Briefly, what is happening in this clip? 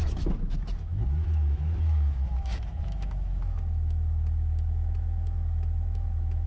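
Classic Lada Zhiguli's four-cylinder engine, heard from inside the cabin, pulling hard on a loose snowy track.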